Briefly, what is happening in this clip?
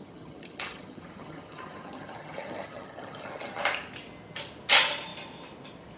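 Pizza cutter wheel rolling through sheets of pasta dough to trim the ravioli edges even.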